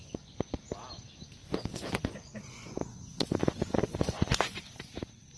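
Footsteps on a concrete path, heard as scattered knocks and scuffs that come thickest about three and a half seconds in, over a faint steady high tone.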